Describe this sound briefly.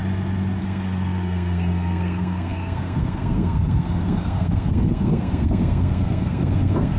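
Small diesel farm tractor running steadily while driving a rear rotary tiller through a flooded rice paddy.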